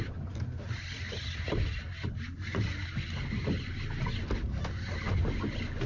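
Wind on the microphone and water against a small boat's hull, with a few short knocks.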